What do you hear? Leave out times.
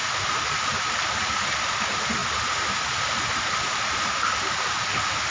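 Steady hissing background noise with a thin, even, high-pitched tone running through it and no clear events.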